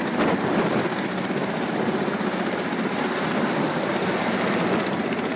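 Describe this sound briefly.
Helicopter working a long-line lift.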